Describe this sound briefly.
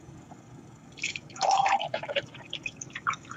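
Water poured from a glass jug into the small reservoir of a handheld clothes steamer.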